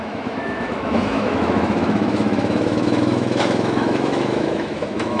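Motorcycle engine idling steadily, with a couple of light clicks about halfway through and near the end.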